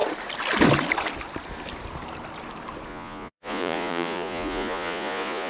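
Fast river current rushing steadily, with a splash about a second in as a sockeye salmon is let go into the water at the angler's feet. The sound drops out for a moment midway.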